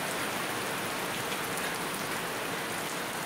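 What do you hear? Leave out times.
Steady rain falling, with scattered single drops striking close by as separate ticks.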